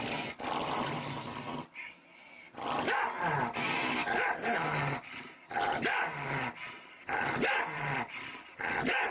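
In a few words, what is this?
dog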